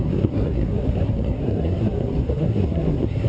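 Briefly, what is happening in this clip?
Wind rushing over the microphone of a camera on a Kawasaki Versys motorcycle riding at road speed. The engine and road noise sit underneath as a steady low rumble.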